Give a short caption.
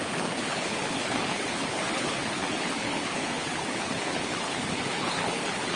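Floodwater rushing steadily after a very heavy downpour, an even noise without a break: runoff overflowing into the streets and yards.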